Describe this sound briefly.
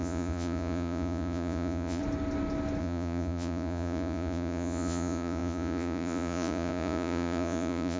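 Boeing 787-8 Dreamliner's jet engines at takeoff thrust, heard from inside the cabin during the takeoff roll: a steady, loud rumble with a steady hum running through it.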